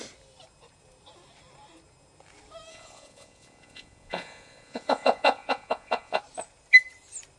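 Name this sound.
dog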